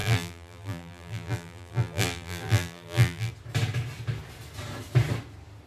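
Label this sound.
kitchen clatter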